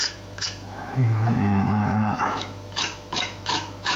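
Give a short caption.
Metal palette knife scratching and dabbing oil paint into a heavily textured canvas panel.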